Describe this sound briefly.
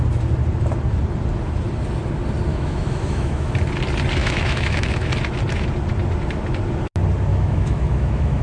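Bus engine and road noise heard from inside the moving bus.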